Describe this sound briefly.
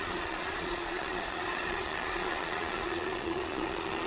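Long freight train of yellow engineering hopper wagons passing close by at speed: a continuous rumble and rattle of wagon wheels on the rails, with a steady drone running through it.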